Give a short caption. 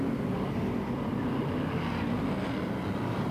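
Several BriSCA F1 stock cars' V8 engines running hard at race speed, the pack's engine noise loud and steady.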